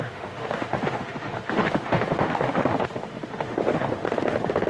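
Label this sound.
horse hooves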